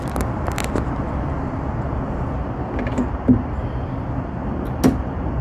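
A few sharp clicks and knocks, the loudest about three and a half seconds in, as a hood lift gas strut is handled and fitted onto its upper mount, over steady low background noise.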